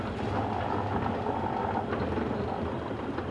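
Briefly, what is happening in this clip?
Schynige Platte Bahn He 2/2 electric rack locomotive, built 1914, passing with its open coaches: a steady running noise of the train on the rails, holding an even level throughout.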